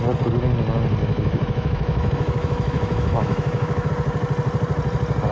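Motorcycle engine running steadily under way, with a rapid, even firing beat and a steady hum.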